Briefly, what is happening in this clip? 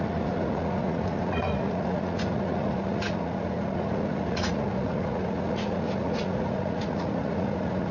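Minced garlic frying in a little oil in a wok.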